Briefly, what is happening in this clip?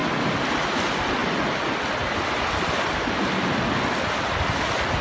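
North Sea surf washing steadily over the shallow beach, with wind on the microphone.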